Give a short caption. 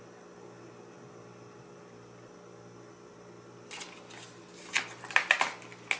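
Kitchen handling sounds: a glass bowl, a plastic yogurt bottle and a spoon are set down and knocked in scattered sharp clinks and taps while drinking yogurt is poured over strawberries.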